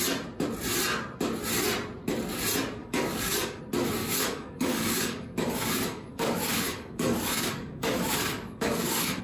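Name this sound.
hand file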